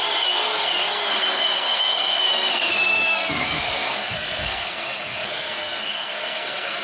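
Cordless drill spinning a carpet scrub brush against a wet cloth seat back. The motor's high whine rises and dips with the trigger over the scrubbing noise, then settles a little lower and quieter about four seconds in.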